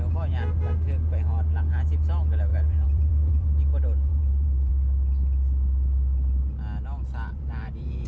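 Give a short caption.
Car driving along a paved highway, heard from inside the cabin: a steady low drone of engine and road noise.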